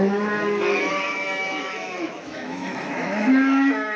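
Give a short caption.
Cattle mooing: two long moos.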